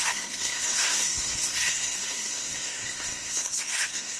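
Cross-country skis hissing along a groomed snow track, with the scrape and crunch of skis and poles biting into the snow at a few strokes, twice in quick succession near the end.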